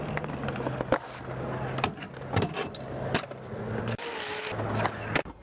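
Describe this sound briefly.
Stunt scooter wheels rolling over concrete and ramps, with sharp clacks and knocks of the deck and wheels hitting the ground.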